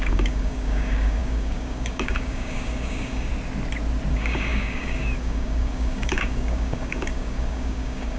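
A few scattered, faint computer mouse clicks and key presses (the control key) as anchor points on a path are clicked and moved, over a low steady hum.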